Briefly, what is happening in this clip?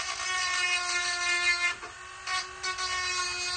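Handheld rotary tool grinding down the nubs of a 16-tooth cog so it will seat on a Bendix coaster brake.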